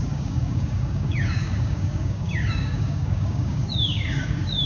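A newborn macaque crying: four short squeals, each sliding down in pitch, the last two louder.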